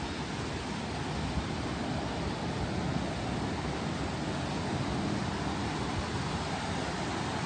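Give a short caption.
Steady, even outdoor rushing noise with no distinct events, of the kind made by surf, wind or distant traffic.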